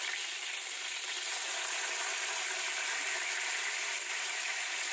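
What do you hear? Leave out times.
Tuna steaks sizzling steadily in hot oil in a nonstick frying pan, with light scrapes and taps of a plastic slotted spatula as the pieces are turned.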